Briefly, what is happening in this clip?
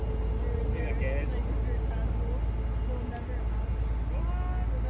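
A riverboat's engine running steadily: a deep, even rumble with a constant hum over it, while voices chatter indistinctly in the background.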